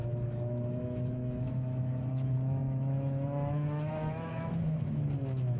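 Chevrolet Celta 1.0 VHC-E four-cylinder engine breathing through an open cold-air intake, a 4-into-1 header and a straight-through exhaust with a JK muffler, heard from inside the cabin under load. The revs climb slowly for about five seconds, then drop away.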